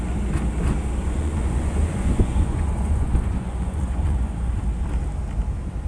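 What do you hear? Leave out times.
Pickup truck on the move.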